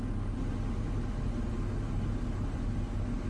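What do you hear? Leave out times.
A heavy engine running steadily with a low drone.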